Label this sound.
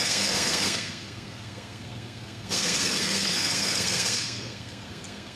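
power wrench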